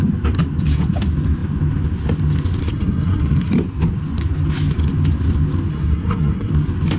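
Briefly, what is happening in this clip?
A steady low hum runs throughout, under scattered short clicks and knocks of hand tools on toilet fittings.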